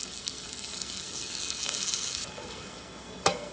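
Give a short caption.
Food frying and sizzling in a wok.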